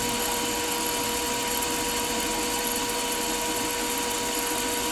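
Milling machine running steadily with a wobble pin spinning in the spindle at about 1000 RPM: an even hum with a constant high whine.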